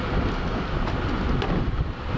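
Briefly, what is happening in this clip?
Wind buffeting the camera microphone.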